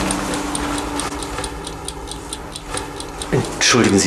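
Steady, evenly spaced ticking, like a clock, over a faint low hum in a quiet room.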